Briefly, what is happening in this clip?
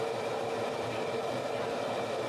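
Glass electric kettle heating water: a steady hiss as small bubbles form on the heating plate before the boil.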